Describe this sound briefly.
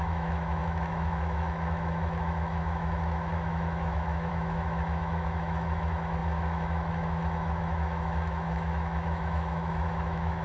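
Steady in-flight cabin noise of an Airbus A319, heard from a seat by the wing: a constant drone of the jet engines and rushing air, with a strong low hum.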